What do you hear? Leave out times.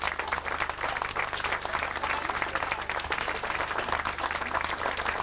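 Audience applauding: many hands clapping, dense and even.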